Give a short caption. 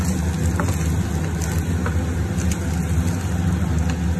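Egg-soaked bread slices sizzling as they fry in a nonstick pan, with occasional short scrapes and taps of a spatula against the pan, over a steady low hum.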